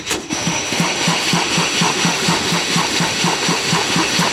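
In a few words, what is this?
impact gun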